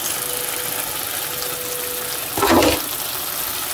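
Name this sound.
simmering pan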